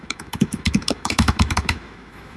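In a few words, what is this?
keyboard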